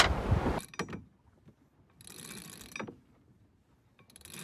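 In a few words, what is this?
winch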